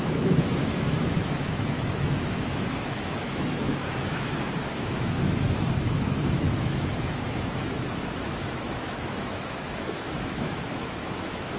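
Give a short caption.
Thunderstorm.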